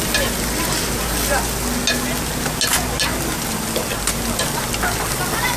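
Chrysanthemum bread batter sizzling in a hot metal griddle mold while a metal pick scrapes and pries the cakes out, with several sharp clicks of the pick against the mold.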